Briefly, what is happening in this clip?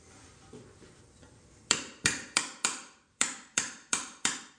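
Metal tire spoons clanking and tapping against a motorcycle rim while a tire is levered on: scattered sharp knocks.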